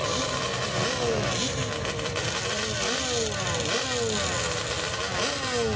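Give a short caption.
Sand drag quad's engine revved over and over in short blips at the starting line, each rev a quick rise and fall in pitch, coming in quick succession.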